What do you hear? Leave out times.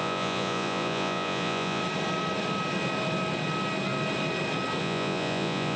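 Airbus A321-211's CFM56-5B turbofan engines running at low taxi power: a steady jet whine with several fixed high tones over an even rush of engine noise.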